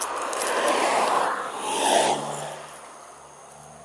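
Rough rustling and scraping from handling the fishing rod and reel and moving through grass. It runs for about two and a half seconds, swells briefly near the end, then fades.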